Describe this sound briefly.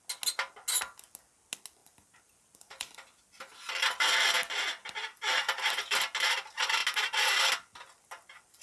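Small sticks of firewood being handled and fed into a small metal hobo stove.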